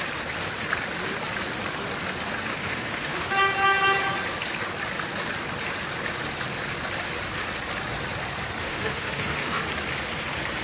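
A short vehicle horn toot about three seconds in, with two or three quick pulses in under a second, over a steady hiss of outdoor background noise.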